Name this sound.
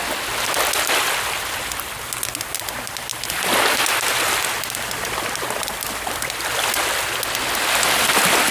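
campfire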